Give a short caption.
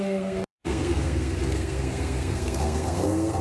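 Motorcycle engine idling low and steady.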